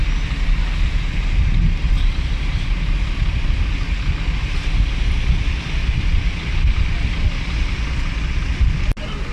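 Wind buffeting the microphone: a low, irregular rumble over a steady background hiss. The sound drops out briefly about eight and a half seconds in.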